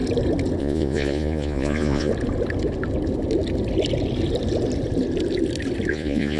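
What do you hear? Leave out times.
Muffled underwater sound through a camera's waterproof housing: a continuous wash of moving seawater, dotted with many small clicks and crackles.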